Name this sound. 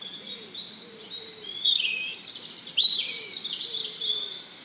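bird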